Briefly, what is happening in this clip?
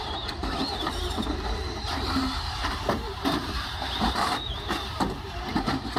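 Radio-controlled demolition-derby cars driving and ramming one another: motors whining up and down, with repeated sharp knocks of the car bodies hitting each other and the wooden arena boards.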